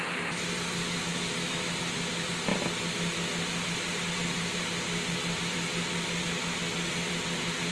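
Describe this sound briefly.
Steady hiss with a low, even hum underneath: constant machine-like room noise.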